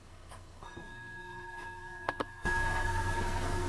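A metal bell struck once about a second in, ringing on with a steady, slowly fading tone. Two light clicks follow, and then the background hum and hiss suddenly grow louder.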